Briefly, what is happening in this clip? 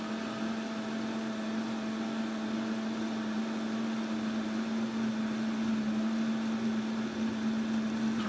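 Countertop blender running steadily on high while salt water is slowly added, emulsifying the oils into a creamy butter.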